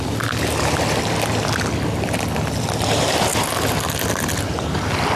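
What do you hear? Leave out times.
Footsteps crunching now and then on dry gravel and shells, over a steady low hum.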